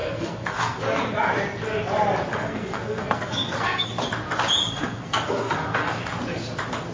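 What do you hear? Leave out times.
Table tennis balls clicking off paddles and bouncing on the tables in rallies, many overlapping hits from several tables at once.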